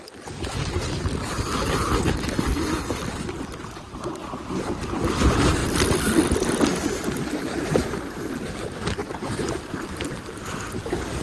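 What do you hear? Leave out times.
Shallow river current rushing around a wading angler's legs.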